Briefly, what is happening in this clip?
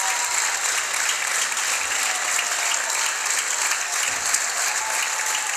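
Large theatre audience applauding loudly.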